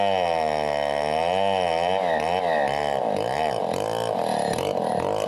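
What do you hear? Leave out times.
Stihl MS 070 two-stroke chainsaw cutting into a large mango trunk.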